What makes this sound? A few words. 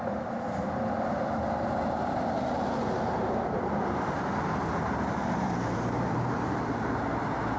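siren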